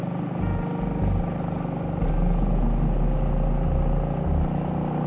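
Small boat's motor running steadily under way, with a low drone that gets louder a little over one and a half seconds in.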